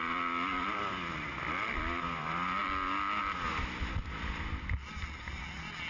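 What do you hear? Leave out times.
Motocross bike engine under hard throttle, its pitch rising and falling over and over as the rider accelerates, shifts and backs off around the track. A rough rumble of wind buffeting the camera microphone runs underneath.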